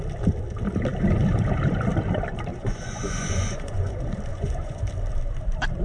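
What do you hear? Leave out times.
Scuba regulator breathing heard underwater.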